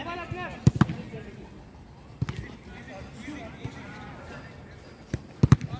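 Football kicked during play on artificial turf: sharp thuds of the ball, two in quick succession about a second in, one more midway, and a quick cluster near the end, with players shouting in between.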